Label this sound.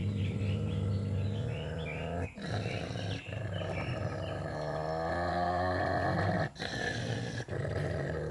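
dog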